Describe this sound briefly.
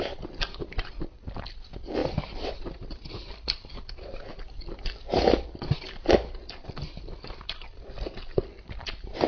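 Close-miked slurping of instant hot and sour sweet-potato starch noodles drawn up from a paper cup, with wet chewing and lip smacks.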